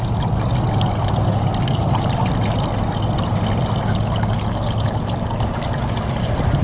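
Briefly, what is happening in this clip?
Water trickling and splashing down a cast stone rock-waterfall fountain into its basin, a steady running-water sound.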